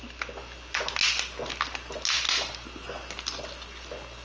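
Boiled crab or lobster shell being cracked and pulled apart by hand: sharp cracks in two pairs, about a second in and again just past two seconds, with quieter crunching between.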